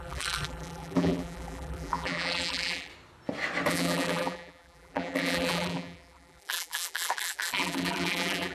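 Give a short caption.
Hand paint scraper scraping layers of yellow enamel and primer off a wooden dresser in repeated rasping strokes.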